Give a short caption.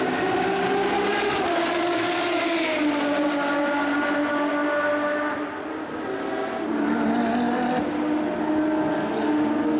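Ferrari 599XX race cars' V12 engines driving past at speed. The pitch climbs under acceleration and drops suddenly at each gear change.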